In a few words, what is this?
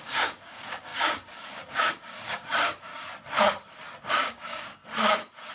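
hand saw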